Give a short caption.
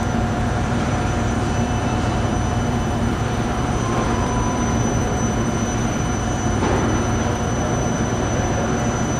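Okuma & Howa Millac 438V CNC vertical machining center running with a steady hum and several held tones.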